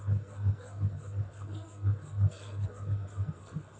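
Marker pen writing on a whiteboard: a run of short, irregular strokes as words are written out by hand.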